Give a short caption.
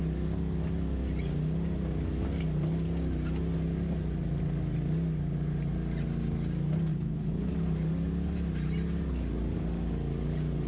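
Side-by-side UTV engine running at low revs on a slow trail climb, its pitch rising and falling with the throttle.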